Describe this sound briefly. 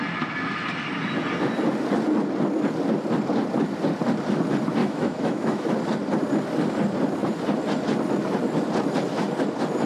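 Great Eastern Railway Class Y14 0-6-0 steam locomotive working a train of vintage four- and six-wheeled wooden carriages. First come the rattle and clickety-clack of the carriages over the rail joints, with hissing steam.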